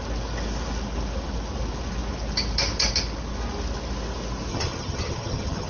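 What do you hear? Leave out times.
Oil and onions sizzling steadily in an aluminium cooking pot.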